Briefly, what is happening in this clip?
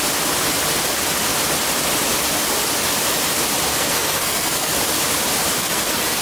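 Mountain valley stream flowing: a steady, even wash of water.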